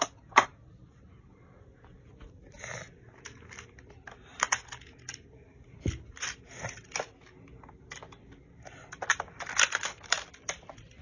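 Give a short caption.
Plastic Picasso Tiles magnetic building tiles clicking and clacking as they are picked up and snapped together. The light taps are irregular.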